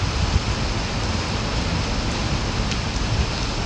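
Steady rain falling on trees and pavement, an even hiss with a low rumble underneath.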